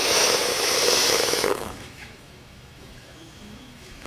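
A person blowing hard by mouth into a long twisting balloon: one faint, breathy rush of air lasting a little under two seconds, then fading out.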